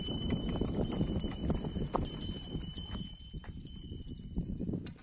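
Pair of bullocks pulling a harrow through dry, cloddy soil: a steady irregular crunching and scraping of clods and hoof steps, which eases off after about three seconds.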